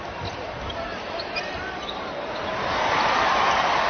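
Game sound from an NBA court: a basketball dribbled on hardwood as a player pushes it up the floor, with faint sneaker squeaks, and the arena noise swelling over the last second or so as he drives to the basket.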